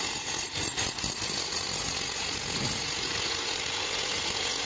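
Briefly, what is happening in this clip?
Corded electric demolition hammer chiselling into a concrete slab, hammering steadily.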